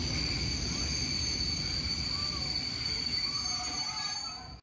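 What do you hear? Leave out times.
Freight wagons squealing steadily and high-pitched as a train of hopper wagons rolls slowly into the station. After a sudden cut, a long freight train of open coal wagons rolls past the platform.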